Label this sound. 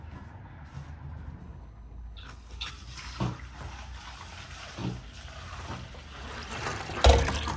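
pouring milk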